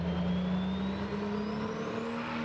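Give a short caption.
International pulling tractor's turbocharged diesel engine revving up to launch a pull.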